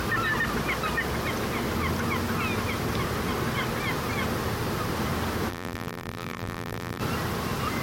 Soundscapes > Nature
Birds on the coast 5
Tascam DR-60 LOM Uši Pro (pair)
bird, birds, coast, field-recording, nature